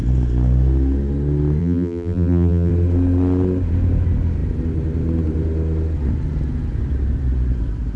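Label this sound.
motorcycle engine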